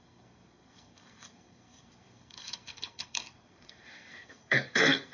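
A woman coughing three times in quick succession, loud, near the end. Before that, a few faint clicks and taps.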